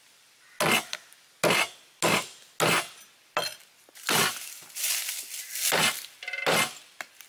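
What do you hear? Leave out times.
Beef ribs being chopped with a blade on a thick wooden chopping board.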